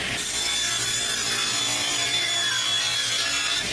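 Table saw ripping a plywood strip against the fence: a steady high whine of the spinning blade mixed with the rasp of the cut, which begins just under half a second in and holds until just before the end.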